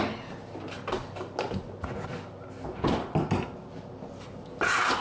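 Handling things in a kitchen refrigerator: scattered small clicks, then a few sharp knocks and clunks about three seconds in. Near the end a plastic yogurt bag crinkles loudly, right at the microphone.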